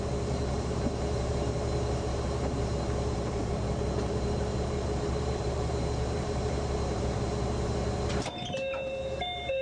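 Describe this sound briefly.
Diesel railcar engine idling steadily while the train stands at a platform.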